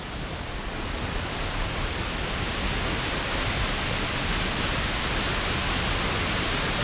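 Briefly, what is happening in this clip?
Steady roar of a tall waterfall plunging into its plunge pool.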